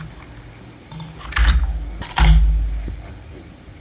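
Computer mouse and keyboard clicks as a command is brought up and run in a terminal: a couple of faint ticks, then two louder clicks with a dull thump about one and a half and two and a half seconds in.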